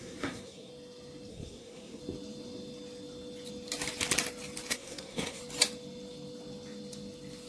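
Light clicks, taps and parchment-paper rustles from hands working pastry on a paper-lined metal baking tray: a few scattered taps, then a denser run of crackly clicks about three and a half seconds in. A faint steady hum runs underneath.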